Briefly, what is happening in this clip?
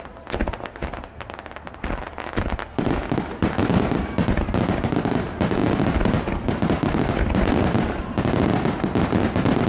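Fireworks display in a rapid-fire barrage.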